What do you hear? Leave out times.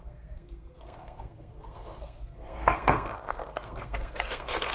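Plastic scraping and crinkling from handling a photocopier's developer unit while its used toner is emptied out.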